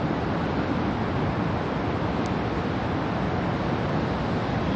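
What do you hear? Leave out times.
Steady outdoor background noise, an even rumbling hiss with no distinct events or tones.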